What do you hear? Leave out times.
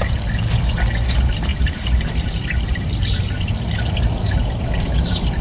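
A thin stream of water from a drinking-fountain tap trickling and splashing into a stone basin while a cat laps at the stream with its tongue, giving many small wet ticks. A steady low rumble runs underneath.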